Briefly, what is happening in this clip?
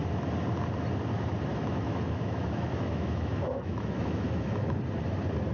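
Piper PA-12 Super Cruiser's engine and propeller heard from inside the cabin, a steady drone with wind rushing past, as the plane touches down and rolls out on a road.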